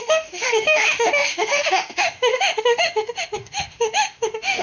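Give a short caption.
A woman and a toddler laughing together, in repeated bursts of laughter.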